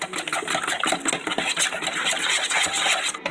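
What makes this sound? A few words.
fork whisking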